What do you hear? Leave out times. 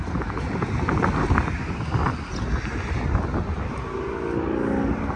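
Wind buffeting the microphone, a rough, uneven low rumble.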